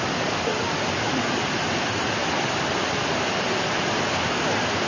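Steady rush of water cascading over rock ledges into a pool, with no pauses or changes.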